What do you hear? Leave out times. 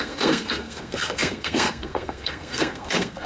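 Irregular knocks, clinks and scrapes as bricks are set down and a metal trowel pries a thin sheet-metal mould away from a freshly cast cement planter.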